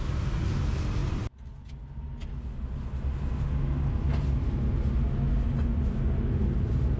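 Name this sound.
traffic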